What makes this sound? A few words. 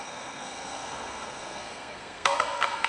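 labeling machine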